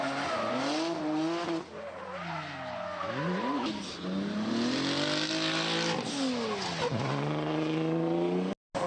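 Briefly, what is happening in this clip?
Drift cars sliding at full throttle: engines revving up and down over and over as the throttle is worked through the drift, over the hiss and squeal of spinning, sliding tyres. The sound changes abruptly several times between cars.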